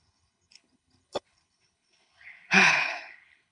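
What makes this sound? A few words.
breathing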